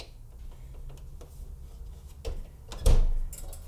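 GE portable dishwasher door pushed shut with one loud thud about three seconds in, followed by a few quick clicks from the machine as it starts its wash cycle. Faint ticks come before the thud.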